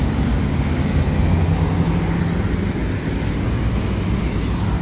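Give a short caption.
MAN SG262 articulated bus's diesel engine pulling away from a traffic light under throttle.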